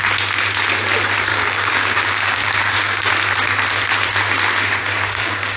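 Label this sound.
audience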